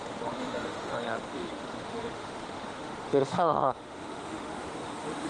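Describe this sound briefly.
Steady wash of waves breaking on the shore.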